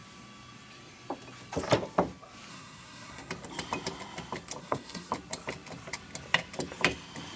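Metal knocks and clanks from a hydraulic ram-driven frame rail repair tool working inside a damaged steel box frame rail: a few loud knocks about one and a half seconds in, then a run of quick clicks and creaks, several a second, as the tool bears on the crumpled rail.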